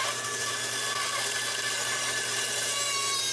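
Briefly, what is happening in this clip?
Bandsaw running and cutting through a stack of three wooden spoon blanks, a steady motor hum under the blade's cutting noise, with whining tones that shift in pitch as the cut follows the curve.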